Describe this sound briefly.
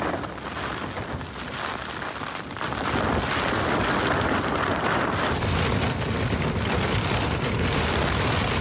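A big gale-force gust hitting a Hilleberg Soulo tent and shaking its fabric.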